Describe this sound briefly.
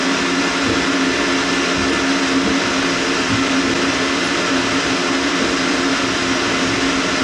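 Steady machine hum with a whir and a few constant tones, unchanging throughout.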